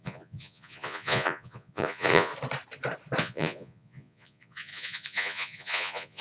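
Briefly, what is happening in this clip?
Upper Deck SP Authentic hockey card packs being ripped open by hand: the wrappers crinkle and tear in irregular bursts, with the card stock rustling as it is pulled out.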